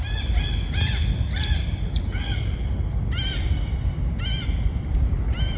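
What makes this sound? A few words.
animal call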